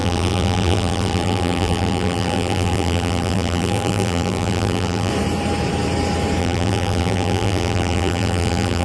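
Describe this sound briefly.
Steady jet aircraft noise from a Boeing 737 standing on the apron with a tow tractor at its nose: a constant low hum with one steady whine above it.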